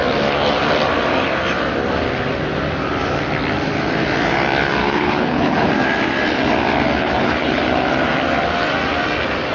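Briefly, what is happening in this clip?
Several racing motorcycle engines running hard around the circuit, their overlapping notes climbing under acceleration and dropping as the riders shift and brake.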